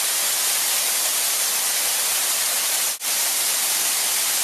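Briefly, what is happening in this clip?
Steady rushing hiss of a mountain waterfall and torrent, with no rhythm or tone.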